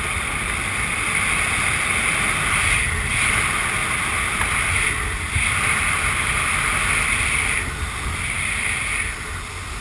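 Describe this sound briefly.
Steady rush of airflow over the microphone of a paraglider pilot's head-mounted camera in gliding flight, a low rumble with a hiss that swells and dips.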